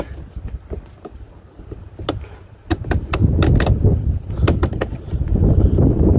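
Sharp plastic clicks and scraping as a gray multi-pin wiring connector is worked into its tight-fitting receptacle, most of them bunched between about two and a half and four and a half seconds in, over low rustling of hands and wires.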